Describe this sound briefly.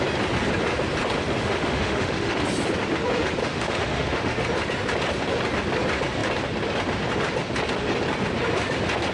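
Covered hopper cars of a long freight grain train rolling past, a steady rumble and rattle with wheels clacking on the rail.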